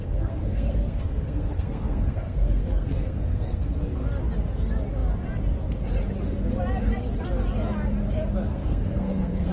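Background chatter of passers-by's voices over a low traffic rumble; a steady low hum, like an engine running, joins about six seconds in.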